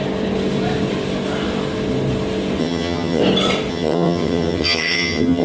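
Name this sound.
dishes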